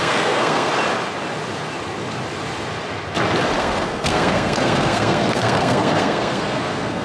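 Ocean surf washing against a rocky shore, a steady rush of breaking waves. From about three seconds in, a few sharp knocks or scrapes sound over the surf.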